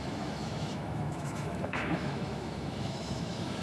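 Chalk drawing on a blackboard: faint scratching strokes, with one sharp tap of the chalk about two seconds in, over a steady background hum.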